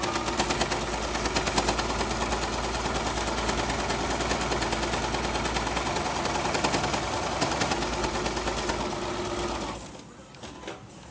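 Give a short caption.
Electric sewing machine stitching.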